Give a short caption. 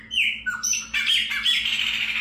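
Chopi blackbird (pássaro-preto) singing.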